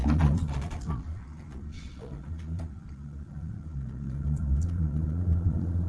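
Low rumble inside an Otis SkyRise traction elevator cab as the car starts its upward run, growing louder over the last couple of seconds as it gathers speed. A quick series of clicks in the first second.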